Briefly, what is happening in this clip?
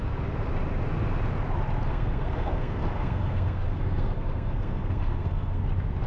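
Road traffic running steadily: a continuous rumble of vehicle engines and tyres, with a few faint short higher sounds on top.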